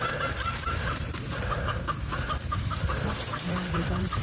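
A chicken clucking softly: a quick run of short, even notes, about four a second, that stops near the end. Faint rustling of dry leaf litter under a hand runs beneath it.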